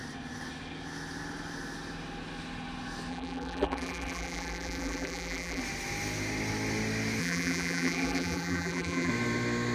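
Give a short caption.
Vintage OMC outboard motor accelerating.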